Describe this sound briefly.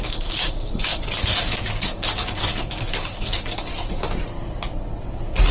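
Silver foil trading-card pack being torn open and crinkled by hand, with irregular crackles and clicks as the cards are handled.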